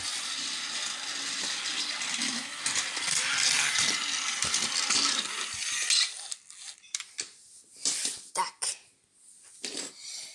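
Model train's small electric motor running along the track with a steady whirr and many small clicks, ending with a sharp click about six and a half seconds in. A few scattered clicks and knocks follow.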